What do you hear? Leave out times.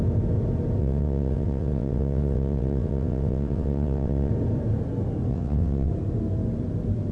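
Low rumble of a car driving, heard from inside the cabin.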